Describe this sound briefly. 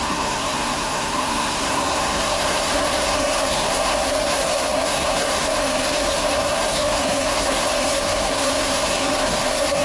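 Studer S25 CNC cylindrical grinding machine running: a steady motor and spindle whir with a hiss and a held hum.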